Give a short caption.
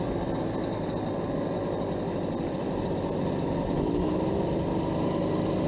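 Vintage 50cc two-stroke moped engine running under way.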